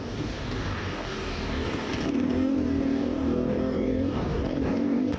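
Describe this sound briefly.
KTM EXC 250 enduro dirt bike engine running while being ridden, the throttle blipped and held in uneven bursts.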